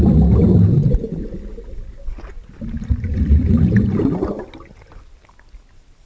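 Scuba diver's exhaled breath bubbling out of the regulator, heard underwater: two bubbly rumbling bursts, the second starting about two seconds in, then it goes much quieter.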